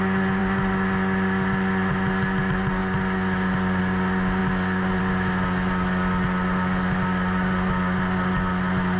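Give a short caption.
Small youth ATV engine heard on board, running hard at a nearly steady high pitch as the quad laps a dirt track, with a rough rumble underneath.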